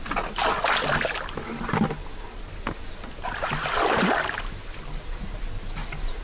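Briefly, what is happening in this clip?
Shallow muddy water sloshing and splashing as a person wades through it in a few separate surges.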